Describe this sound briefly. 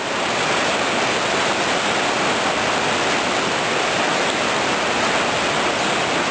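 Whitewater rapids of a mountain river rushing steadily, a constant full roar of water with no let-up.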